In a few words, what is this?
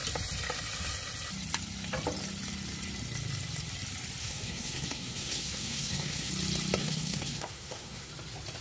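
frying fish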